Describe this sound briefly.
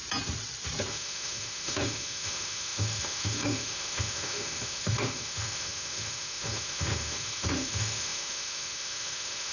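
Chopped red onion and garlic sizzling in a dry stainless-steel Saladmaster electric skillet, cooked without any oil.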